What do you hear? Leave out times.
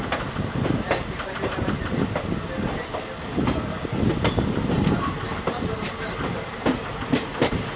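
Passenger train coach running along the track, heard through an open window: a steady rumble of wheels on rail.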